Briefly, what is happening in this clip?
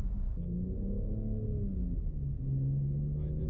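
BMW E46 M3's inline-six engine heard from inside the cabin while driving, over road noise.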